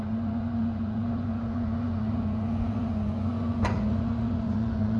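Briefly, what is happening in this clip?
Diesel engine of a John Deere backhoe running steadily, its pitch sagging briefly a few times under hydraulic load. Over it come metal clanks, bangs and scraping as its grapple lifts and wrenches the boom of a Timbco machine being dismantled.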